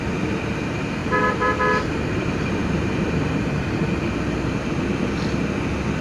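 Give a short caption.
Steady road and engine noise heard from inside a moving car.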